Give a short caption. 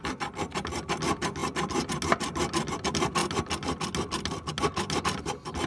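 A flat hand file rasping back and forth in quick strokes on the steel of a Craftsman riding mower deck, filing flat a worn notch that kept the blades from disengaging.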